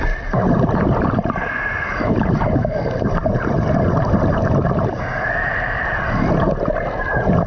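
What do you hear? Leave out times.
A diver's breathing underwater, heard close up.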